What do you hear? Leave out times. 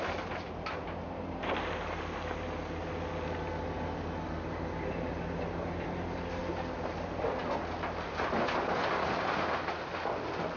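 Hitachi ZX350 hydraulic excavator's diesel engine running steadily under load, with rock and gravel tumbling from its bucket into a steel tipper-truck body.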